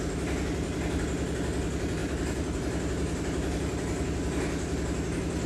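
A steady low rumble and hum like a running motor, over the faint sizzle of balls deep-frying in hot oil.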